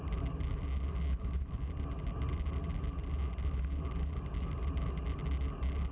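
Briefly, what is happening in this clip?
Steady wind rumble on a bicycle-mounted camera's microphone while riding at road speed.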